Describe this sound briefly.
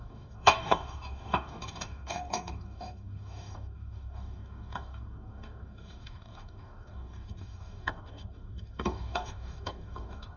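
Metal spin-on oil filter rubbing, scraping and knocking against the exhaust header and engine as it is worked into a tight space and threaded on by hand: irregular rubs with many sharp clicks.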